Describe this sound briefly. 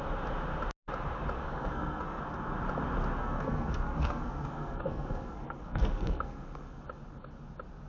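Car driving, heard from inside the cabin: steady tyre and engine rumble that fades as the car slows down.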